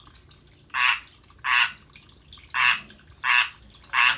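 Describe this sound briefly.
Male Pacific tree frog giving its courtship call to a female.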